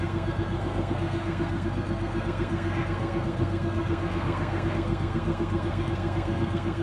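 Hitachi excavator's diesel engine idling steadily, with a fast, even throb.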